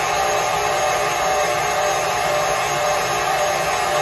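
Stand mixer motor running steadily at medium speed, beating frothy egg whites in a stainless steel bowl.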